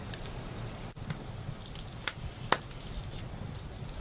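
Wood fire crackling under a skillet of chickpea batter, over a steady low hiss, with a few sharp pops about halfway through.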